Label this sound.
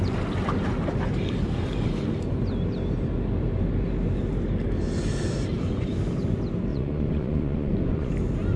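ambient noise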